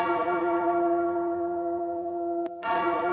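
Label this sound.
church bell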